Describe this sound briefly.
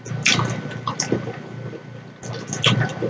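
Close-miked chewing of macaroni salad: soft wet clicks and smacks of the mouth in irregular clusters, with quiet gaps between them.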